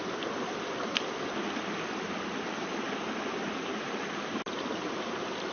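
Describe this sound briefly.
Shallow stream running over rocks: a steady, even rush of water. About six sharp clicks sound now and then over it.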